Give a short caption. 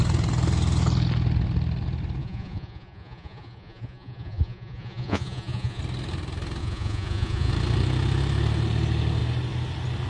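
A John Deere tractor's diesel engine running steadily under load as it drags an implement on cage wheels through a wet, muddy field.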